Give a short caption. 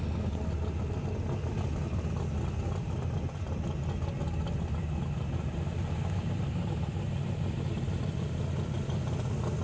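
Classic Chevrolet muscle cars, a first-generation Camaro and a Chevy II Nova, driving slowly past one after another with loud, deep exhaust notes running steadily without hard revving.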